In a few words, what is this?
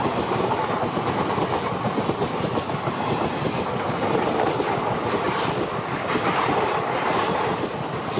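diesel train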